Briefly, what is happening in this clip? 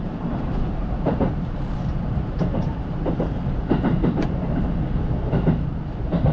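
Electric passenger train running along the line, heard from inside the train.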